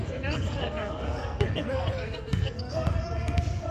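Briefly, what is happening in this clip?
Basketball bouncing and dribbling on a hardwood gym court during a game, with players' voices echoing around the large hall.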